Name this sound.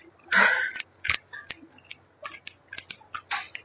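clicks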